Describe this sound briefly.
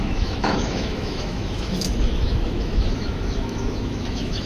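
Outdoor city ambience: birds chirping now and then over a steady low rumble, with a few sharp clicks.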